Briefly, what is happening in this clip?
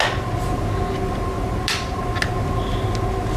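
Sharp plastic clicks from the snap-on back cover of a Microsoft Lumia 950 XL being pried off its clips.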